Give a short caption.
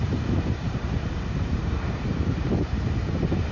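Surf of small waves breaking and washing in along the shore, with steady wind buffeting the microphone.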